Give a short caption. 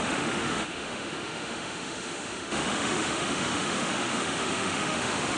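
Ocean surf breaking on the beach, a steady rushing noise.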